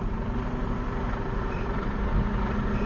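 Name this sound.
truck engine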